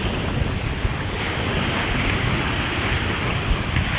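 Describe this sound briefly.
Lake Superior waves breaking and washing up on a sandy beach, the surf swelling and easing, with wind buffeting the microphone.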